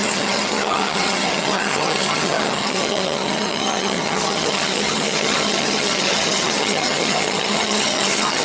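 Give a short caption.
Heavy construction machinery, a concrete mixer truck and an excavator, running steadily: a constant low engine hum under a steady mechanical noise.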